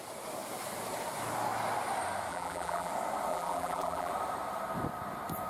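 Class 43 HST (Intercity 125) diesel train approaching, its power car's engine and running noise swelling over the first second or so and then holding loud and steady. A steady whine runs through the middle, and there are two short thumps about five seconds in.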